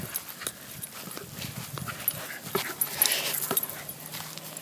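A dog breathing hard as it chases and pushes a basketball about on grass, with scattered soft knocks and rustles.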